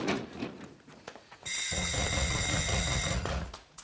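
A sharp bang right at the start, then an electric doorbell buzzer rings once, steadily for nearly two seconds, and cuts off. The ring means someone is at the front door.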